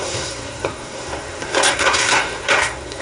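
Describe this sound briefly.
Small metal parts clinking and tapping against an aluminium fixture plate as a workpiece is positioned and bolted down by hand.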